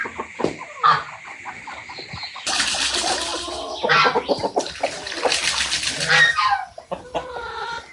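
Chickens clucking, a string of short calls with a few louder ones.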